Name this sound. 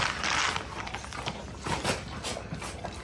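dog chewing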